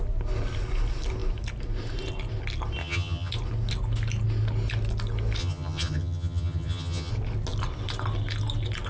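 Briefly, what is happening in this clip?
Wet, sticky squelching and crackling of fingers mixing basmati rice into oily chicken curry on a metal plate, with chewing and lip-smacking between mouthfuls, over a steady low hum.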